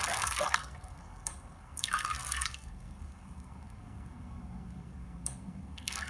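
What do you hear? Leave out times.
Water jets of an Arduino-controlled fountain squirting into a metal bowl of water, switching on and off in a timed sequence. Several long splashing spurts come first.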